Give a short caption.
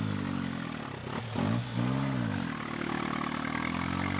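Modified off-road jeep's engine revved hard in repeated bursts, about six rises and falls in pitch, as the bogged jeep churns through deep mud, with clattering knocks between the revs.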